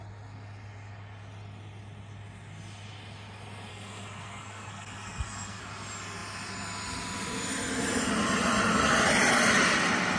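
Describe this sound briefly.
Turbine-powered radio-controlled model jet flying low passes.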